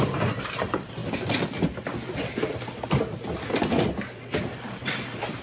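Hands rummaging through a packed bin of secondhand goods and pulling out a fabric child carrier with a folding frame: fabric rustling with irregular knocks and clatters of hard parts, over a steady low hum.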